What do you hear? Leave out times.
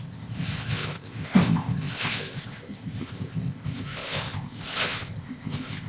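Thin plastic sheeting rustling and crinkling as it is handled over sheets of bread dough, with irregular crackles; a faint low hum underneath.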